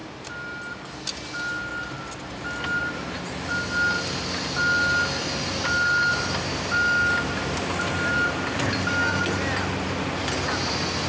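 Backup alarm on heavy construction machinery beeping at one steady high pitch, about once a second, over the running engines of the machines, which grow louder. The beeping stops near the end, where a few sharp metallic clanks sound.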